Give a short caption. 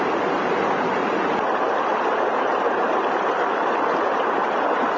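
Muddy flash-flood water rushing and pouring over a bank in a steady, unbroken rush.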